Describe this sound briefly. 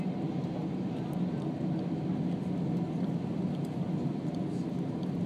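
Airbus A320 passenger cabin noise heard from a window seat over the wing: a steady rumble of the jet engines and rushing air as the airliner descends on approach with its flaps extended. Faint steady tones ride over the noise.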